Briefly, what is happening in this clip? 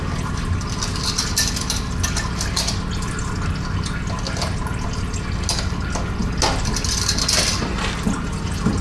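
Engine oil draining in a thin stream from the oil pan's drain hole and dripping into a catch pan. Scattered clicks and knocks come from tools working the oil filter housing loose.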